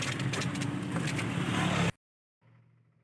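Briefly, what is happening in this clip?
Road noise of a moving passenger rickshaw, a steady rumble with scattered rattles.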